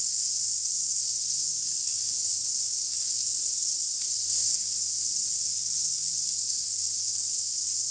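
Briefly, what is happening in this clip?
Cicadas singing in a dense chorus: a loud, steady, high-pitched hiss that does not break.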